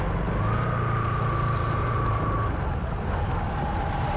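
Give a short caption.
Street traffic noise: vehicle engines running in a steady, dense rumble.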